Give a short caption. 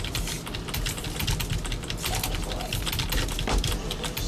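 A run of light clicks and taps.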